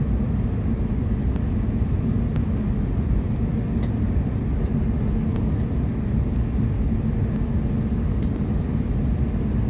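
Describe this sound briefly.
Steady low roar inside an Airbus A320's cabin on short final approach, the engines and rushing air heard from a window seat over the wing.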